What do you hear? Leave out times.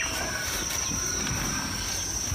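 Outdoor rural ambience.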